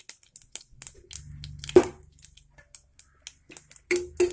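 Mustard seeds and dal sputtering in hot oil in a frying pan, with scattered sharp pops and crackles. There is a louder knock about two seconds in. From about four seconds in, a metal ladle stirs and clinks against the pan with a ringing note.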